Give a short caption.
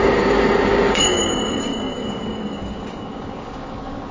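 Midea air fryer's fan running.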